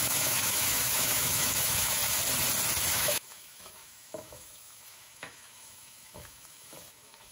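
Mixed vegetables sizzling as they fry in oil in a pan, a steady sizzle that cuts off suddenly about three and a half seconds in. After that, only a few soft knocks of the spatula against the pan.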